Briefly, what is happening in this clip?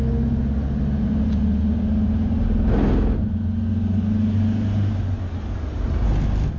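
Pickup-truck taxi running steadily along the road, heard from its open rear passenger bed: a steady low engine drone with road noise.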